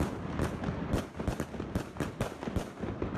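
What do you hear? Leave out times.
Zena 144-shot fireworks cake firing, one shot after another in rapid succession: a continuous run of launch thumps and aerial bursts.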